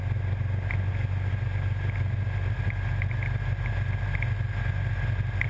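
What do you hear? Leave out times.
Motorcycle cruising at a steady speed: a constant low engine drone mixed with wind and road noise, with no change in engine pitch.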